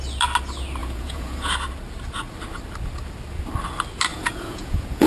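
Light metallic clicks of pliers and side cutters on a vacuum cleaner's electric motor as the fan is gripped, with a louder metal clatter near the end.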